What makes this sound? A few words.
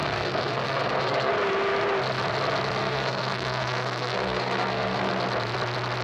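motorcycle engine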